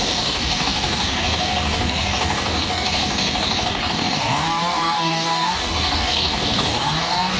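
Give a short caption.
Homemade circular saw bench ripping a log of old mahogany lengthwise: the blade runs loud and continuous through the cut. Several times its pitch swoops down and back up as the blade takes and sheds load.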